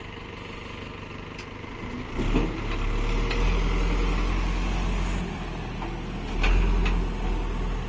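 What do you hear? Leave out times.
JCB backhoe loader's diesel engine running steadily as the machine moves slowly along a dirt road.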